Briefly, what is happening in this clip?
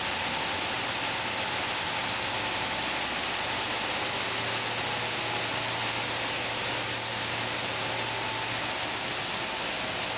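Sunflower seed hulling line running: blowers, hullers and vibrating screens make a steady, loud machine noise dominated by a high hiss, with faint steady hums underneath.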